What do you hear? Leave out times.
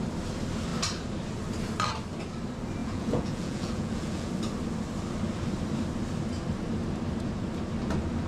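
Metal spoon and ladle clinking and scraping against steel bowls and pans as cooked spätzle is tossed and spread, over a steady low rumble of kitchen machinery.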